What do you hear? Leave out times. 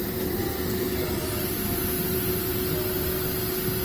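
Cabin noise of a Boeing 767-400ER taxiing after landing: a steady low rumble with a constant hum from its General Electric CF6 engines at idle thrust.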